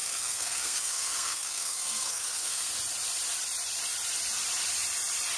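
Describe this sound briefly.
Two whole chickens sizzling steadily in hot fat as they brown in an enameled cast-iron pot, being turned for even browning.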